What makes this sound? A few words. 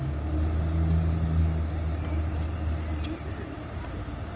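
bus engine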